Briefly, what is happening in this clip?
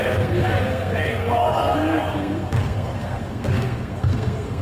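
Basketball game sounds on a hardwood gym floor: a ball bouncing.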